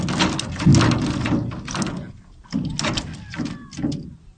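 A series of knocks and thuds on a small boat, the loudest about a second in, followed by several lighter knocks.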